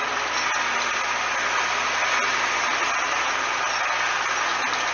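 New Holland TVT 145 tractor's six-cylinder diesel engine running steadily.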